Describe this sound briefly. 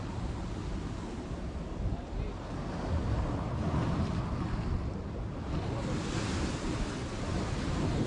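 Sea waves breaking and washing over shoreline rocks, with wind buffeting the microphone. The surf swells louder several times as waves crash in.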